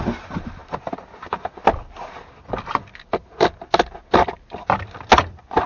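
A cardboard shipping box being handled and opened by hand: irregular sharp snaps, crackles and rustling of the cardboard and packaging, thickest in the second half.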